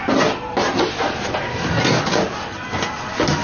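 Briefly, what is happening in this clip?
Cardboard shipping box being opened by hand: packing tape picked at and torn from the seam, the flaps pulled up, and cardboard scraping and rubbing, in a string of short rips and rustles with a couple of longer tearing stretches.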